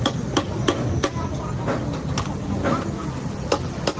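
Hammer blows ringing on the metal of a ZF truck gearbox being dismantled. There are four quick strikes about three a second, a pause, then two more near the end.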